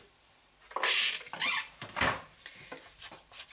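Kitchen handling noises: a brief rustle about half a second in, then a single solid knock near the middle, like a container or utensil set down hard on the worktop, followed by a few light clicks.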